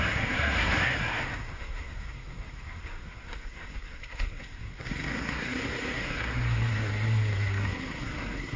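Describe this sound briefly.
Utility ATV's engine revving up and down as it is ridden.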